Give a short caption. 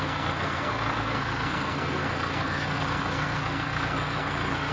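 Heavy vehicle engine running steadily at a constant speed, as when a crane lowers a load onto a truck.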